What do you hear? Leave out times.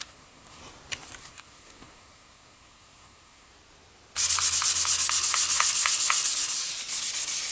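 Hand sanding a thin round clock plate with a small piece of sandpaper: rapid back-and-forth scraping strokes, loud and high-pitched.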